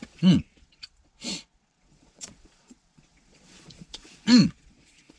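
A man clearing his throat and coughing while eating: three short throaty sounds, about half a second in, at about a second and a half, and a loud one near the end.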